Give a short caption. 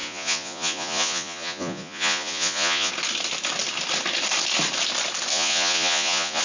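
Crinkling and rustling of small plastic and foil packets being handled, with many small clicks.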